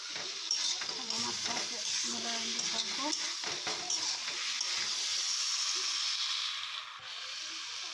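Potato pieces and chana dal badi in masala being stirred with a spatula in a steel kadhai, the spatula scraping and knocking on the pan over a steady sizzle of frying oil. The sizzle eases a little about six and a half seconds in.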